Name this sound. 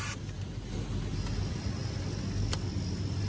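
sewing machine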